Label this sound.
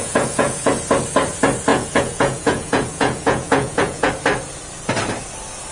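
spray gun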